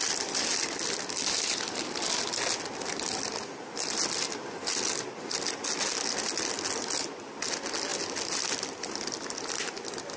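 Clear plastic bags crinkling as hands handle the bagged car speakers, in uneven bursts that are loudest near the end.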